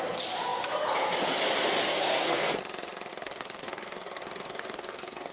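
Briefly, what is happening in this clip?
Action Army AAP-01 gas blowback airsoft pistol firing on full auto.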